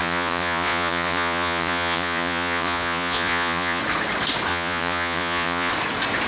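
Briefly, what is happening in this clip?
Steady rain falling, with scattered individual drops ticking.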